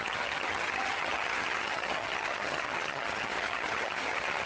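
A theatre audience applauding steadily, a dense patter of many hands clapping.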